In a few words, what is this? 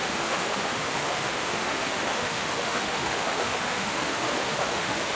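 stream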